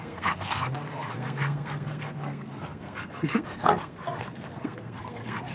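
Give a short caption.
Two dogs, a Rottweiler and an American Bulldog mix, play-fighting at close range: panting and scuffling through dry plants and mulch.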